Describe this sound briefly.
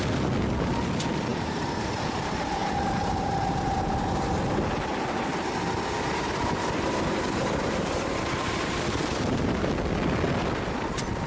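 Kart engine running hard on a hot lap, its pitch dipping and climbing again several times as the driver lifts for corners and accelerates out of them. Wind noise rushes over the onboard microphone.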